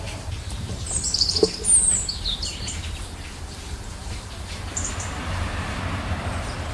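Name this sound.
bird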